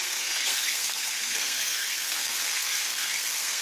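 Fuel pouring from a can's flexible spout into a combine's fuel tank filler: a steady rush of liquid.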